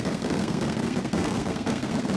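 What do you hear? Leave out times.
Aerial fireworks finale: many shells bursting in rapid succession, a loud continuous barrage of overlapping bangs and crackling with no breaks.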